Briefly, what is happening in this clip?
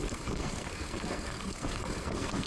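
Electric mountain bike ridden over a rough dirt singletrack: tyres rolling on dirt, with frequent knocks and rattles from the bike over bumps and wind noise on a handlebar-mounted camera.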